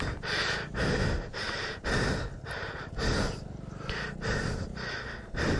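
A person breathing hard close to the microphone, one heavy breath about every second over a steady low rumble: out of breath after a gruelling off-road ride.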